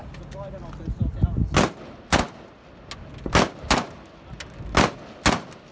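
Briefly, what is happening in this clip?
SA80 (L85) 5.56 mm rifle fired in aimed single shots.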